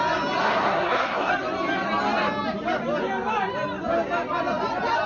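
Many people talking over one another: loud, indistinct chatter of a crowd of voices.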